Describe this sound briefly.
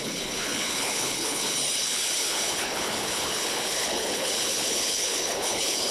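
Subway train running at speed, heard from inside the car: a loud, steady rumble and rattle of wheels on track.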